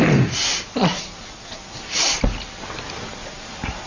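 A man stifling laughter behind his hand: three short, breathy bursts of suppressed laughter in the first two and a half seconds.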